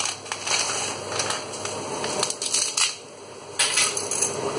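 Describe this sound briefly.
Dry spaghetti being handled and dropped into a pot of boiling water: a string of sharp clicks and crackly rattles as the hard, brittle sticks knock against each other and the pot.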